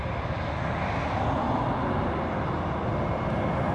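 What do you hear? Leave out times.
Twin jet engines of an Airbus A320-family airliner on low final approach.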